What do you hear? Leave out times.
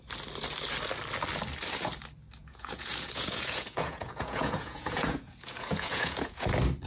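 Cardboard box packaging being handled: rustling and crinkling as the printed cardboard insert is lifted out of the box.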